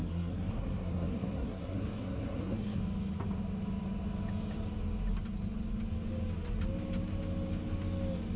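Tractor engine running steadily while loading topsoil, with a higher steady whine above it. Several sharp clicks and knocks come from about three and a half seconds in.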